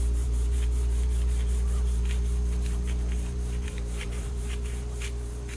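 Pencil shading on drawing paper: quick, faint scratching strokes several times a second, thinning out near the end, over a steady low electrical hum.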